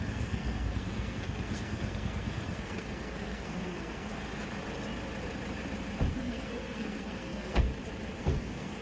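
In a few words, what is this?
car engine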